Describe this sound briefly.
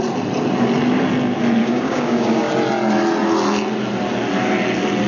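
Engines of offshore racing powerboats running at speed as the boats pass, a steady loud drone whose pitch wavers up and down.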